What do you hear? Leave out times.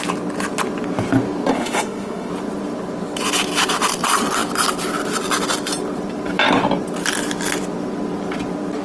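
Chef's knife cutting up a red bell pepper on a wooden cutting board: short scrapes and knocks of the blade on the board in several bouts with pauses between.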